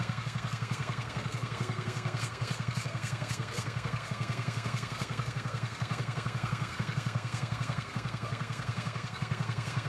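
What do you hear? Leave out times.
Electric fish scaler running with a steady, rapidly pulsing motor hum while its head scrapes the scales off a grouper, giving scattered scratchy ticks.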